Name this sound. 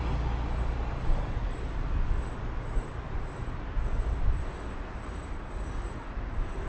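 traffic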